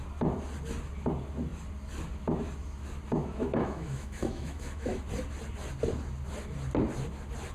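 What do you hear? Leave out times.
Stiff-bristled hand scrub brush scrubbing a carpeted stair tread in quick back-and-forth strokes, a dry scratchy rubbing.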